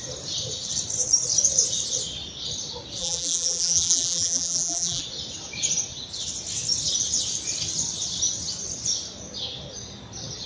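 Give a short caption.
A chorus of many small birds chirping and twittering at once.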